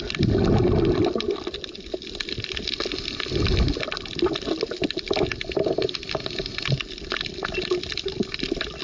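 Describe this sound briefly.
Scuba diver's exhaled breath bubbling out of the regulator underwater.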